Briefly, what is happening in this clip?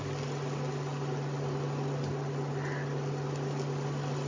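Slotted steel spatula clinking and scraping against a steel pan as grated boiled egg is stirred into masala.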